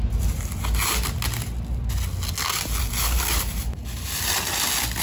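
Thin clear protective plastic film being peeled and crumpled by hand, in a run of irregular crinkling, tearing rustles over a low steady rumble.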